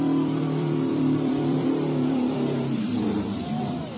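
Semi truck engine held at high revs during a tyre-smoking burnout, a loud steady note. About three seconds in, the revs drop and waver.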